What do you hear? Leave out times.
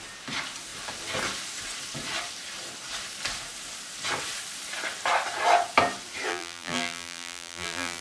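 Slit green chillies frying in oil and spices in a non-stick wok, sizzling steadily.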